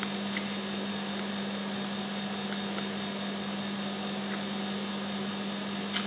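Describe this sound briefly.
Close-up mukbang eating sounds of sticky honey garlic chicken eaten by hand: wet chewing and lip smacks, with about eight sharp smacks or clicks scattered through. Under them runs a steady low hum.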